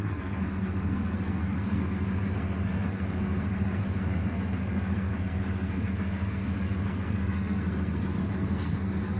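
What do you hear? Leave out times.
Diesel multiple unit's engine running, heard from inside the passenger car. The engine note.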